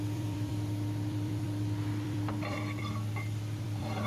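Steady low hum of running shop machinery, unchanging throughout. Two brief voice-like sounds rise over it in the background, about two and a half seconds in and again near the end.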